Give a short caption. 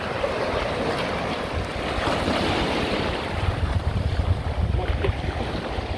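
Small sea waves breaking and washing over the sand in the shallows, with wind buffeting the microphone.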